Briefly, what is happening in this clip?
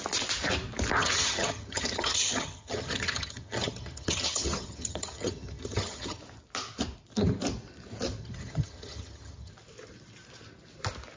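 Glossy slime being squeezed, folded and kneaded by hand: a stream of irregular wet crackles and clicks.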